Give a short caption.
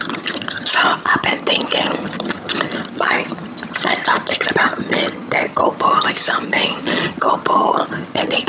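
Soft whispering close to the microphone, coming in short phrases and broken by many sharp clicks.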